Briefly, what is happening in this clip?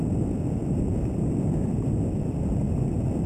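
Wind buffeting the microphone of a camera on a moving mountain bike, with the tyres rolling and rattling over a dirt trail.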